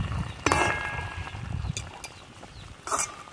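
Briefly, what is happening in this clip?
Metal spatula stirring fish curry in a steel wok.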